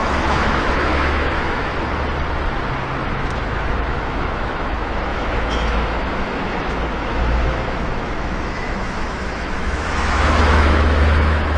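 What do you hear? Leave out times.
City street traffic: a steady rumble of cars on the road, with vehicles passing and swelling up and fading away a few times.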